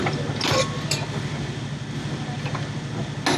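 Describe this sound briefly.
Sleeper-train berth being folded up and stowed by hand: a few sharp clunks and knocks.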